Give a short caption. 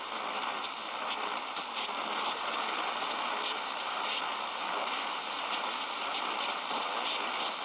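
AM radio static from the speaker of an Eton Elite Traveler portable radio tuned to an AM station: a steady, crackling hiss with no voice, right after an emergency alert's two-tone attention signal has ended.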